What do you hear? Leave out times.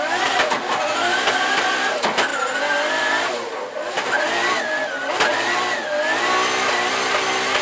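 Drift car engine heard from inside the cockpit, revving hard.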